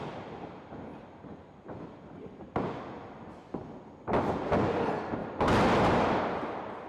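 Pro wrestlers hitting a wrestling ring: a string of sharp thuds and bangs echoing in a large gym hall. The loudest comes about five seconds in as a wrestler is taken down onto the mat.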